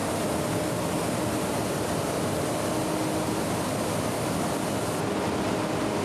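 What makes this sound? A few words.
machinery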